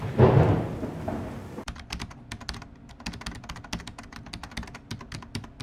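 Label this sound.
clicking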